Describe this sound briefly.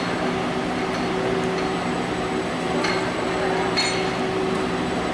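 Industrial robot arm's servo motors humming steadily as the arm moves slowly through its program step by step, with a few light clicks.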